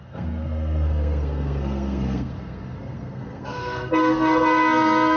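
A semi truck's diesel engine rumbles past with its pitch falling. About three and a half seconds in, a truck air horn blasts a loud chord of several notes at once and holds it.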